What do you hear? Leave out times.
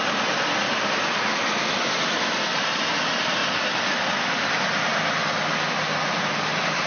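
Fendt 312 Vario tractor working under way with a mounted Vogel&Noot MasterDrill pneumatic seed drill: a steady, loud engine-and-machinery noise with a lot of hiss.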